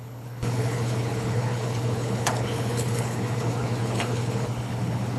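A steady low machine hum, like a fan or motor running, starts suddenly about half a second in. A few light metallic clicks and taps from metal car parts being handled sound over it.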